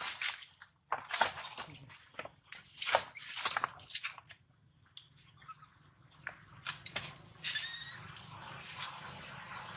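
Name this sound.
monkey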